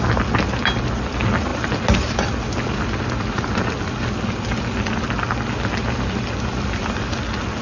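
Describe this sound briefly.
Pot of fish cake soup bubbling at a steady boil.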